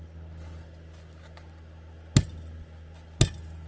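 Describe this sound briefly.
Steel-plated hand tamper pounded down onto a crushed-rock gravel base, tamping it firm.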